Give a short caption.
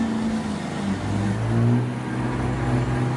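High-horsepower truck engines running flat out under load, tires spinning on concrete; the engine pitch wavers.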